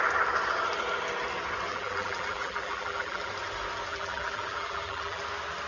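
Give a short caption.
HO scale model trains running.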